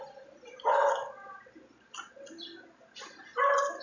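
A dog barking: three short barks, two about a second apart at the start and one near the end.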